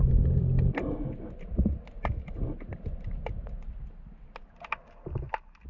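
A low motor hum that cuts off suddenly about a second in, followed by scattered sharp clicks and ticks, a few a second and irregular.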